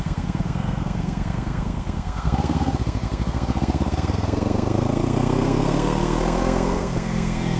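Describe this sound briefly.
Kawasaki Ninja 300's parallel-twin engine under way on the road.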